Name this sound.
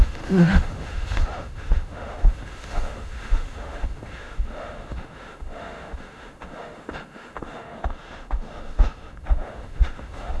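footsteps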